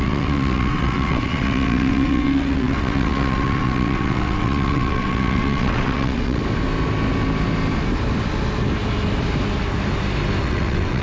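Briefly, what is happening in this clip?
Motorcycle engine running under way, its pitch shifting up and down with the throttle, over steady wind and road noise.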